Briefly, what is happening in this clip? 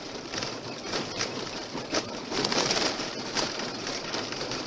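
Car tyres rolling over a gravel road, with steady gravel roar and frequent sharp cracks of stones and grit striking the underbody and wheel arches, heard from inside the car.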